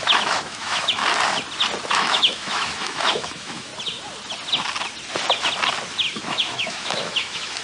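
Water lapping and clucking against a plastic kayak hull in pulses about once a second, with short, thin, high chirps throughout.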